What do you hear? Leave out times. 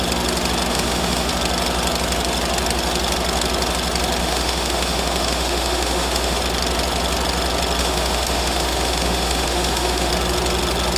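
A film projector running: a steady mechanical whirr with a fast, even rattle over a constant low hum.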